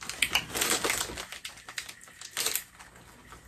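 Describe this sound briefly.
Foil chip bag crinkling and rustling as it is handled, in short irregular crackles.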